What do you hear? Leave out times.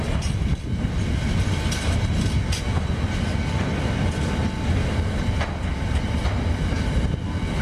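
Freight train wagons rolling past on steel rails, flat and container wagons of a long intermodal train: a loud, steady rumble and clatter of wheels over the track, with a faint high tone that comes and goes.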